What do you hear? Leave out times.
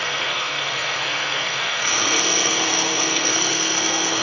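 Milling machine spindle running with a steady high whine while an end mill cuts a cam lobe on a silver-steel camshaft.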